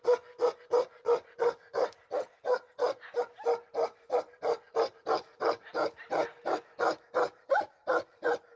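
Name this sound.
dog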